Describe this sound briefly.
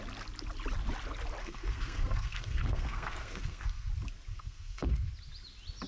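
Kayak paddle dipping and dripping.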